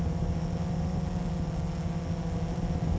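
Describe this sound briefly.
Blade 350QX quadcopter's four brushless motors and propellers whirring in flight, heard up close from the GoPro mounted on the airframe. It is a steady, loud hum whose pitch wavers slightly up and down as the throttle changes.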